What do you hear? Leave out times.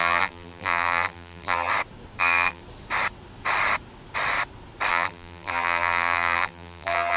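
Shortwave receiver in SSB mode giving static hiss with a few short steady whistles from carriers.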